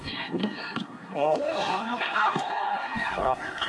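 Shouts and calls from people at an outdoor football match, picked up live on the pitch, some high and drawn out, with a brief knock about a second in.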